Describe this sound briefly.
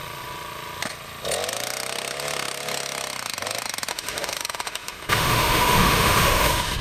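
Petrol-powered star picket driver.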